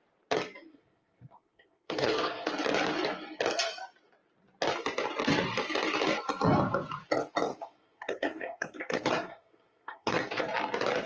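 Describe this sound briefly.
Fireworks and firecrackers going off: repeated bangs and crackling bursts, one after another, with short gaps between them.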